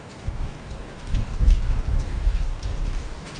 Rúa Cansadoura, Nigrán, Pontevedra, Spain - Elsa storm
heavy rain and thunderstorm by Elsa
22 December 2019, 01:38